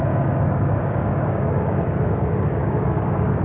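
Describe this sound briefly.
Distant BNSF diesel locomotives hauling a heavy intermodal train upgrade, a steady low engine drone.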